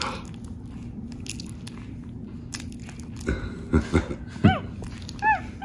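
Capuchin monkey chewing a mouthful of soft banana with wet mouth clicks and a few low knocks. It then gives several short, high, arched squeaks, the loudest about four and a half seconds in and two quicker ones close together near the end.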